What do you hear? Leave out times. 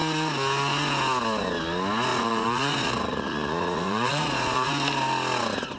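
Honda CR125 two-stroke single-cylinder dirt-bike engine revving up and down again and again.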